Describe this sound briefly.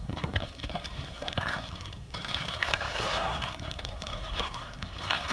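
Thin plastic bags crinkling and rustling as they are handled and pulled open close to the microphone, over a low rumble of wind on the microphone.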